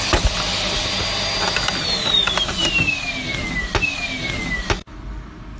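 Vacuum cleaner running with a steady high motor whine, with a sharp click about half a second in. After another click about two seconds in, the whine falls steadily in pitch as the motor winds down, and the sound cuts off abruptly near the end.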